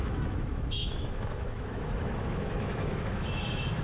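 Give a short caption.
Steady wind and road noise from riding a scooter through traffic.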